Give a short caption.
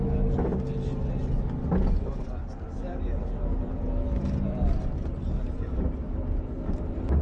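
A coach's engine running, heard from inside the cabin as a steady low rumble, with voices and a couple of sharp knocks.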